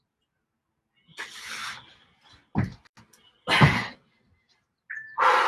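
A woman breathing hard and forcefully from exertion during push-ups and donkey kicks, with four loud, short, huffing breaths about a second or so apart.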